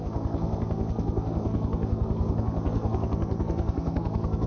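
Helicopter running steadily: a rapid, even beat of the rotor blades over a constant engine hum.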